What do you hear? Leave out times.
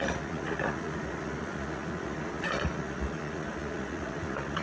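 Steel pipe clamps being slid and tightened on a glued-up board: scattered short clicks and creaks from the clamp jaws and screws.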